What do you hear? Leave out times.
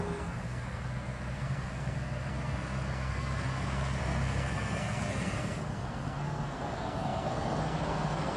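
Heavy diesel semi-truck engines running steadily amid continuous road traffic noise, as trucks hauling oversize loads roll past.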